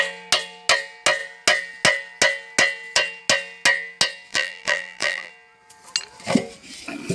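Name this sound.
hammering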